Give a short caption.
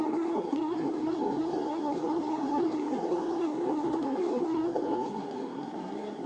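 Old car's engine running at a steady speed with a droning whine.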